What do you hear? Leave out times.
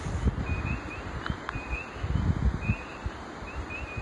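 A chorus of spring peepers.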